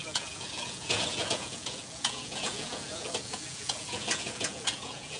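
Chicken sizzling as it stir-fries in a hot pan. A metal spatula scrapes and strikes the pan in sharp, irregular clanks, about two or three a second.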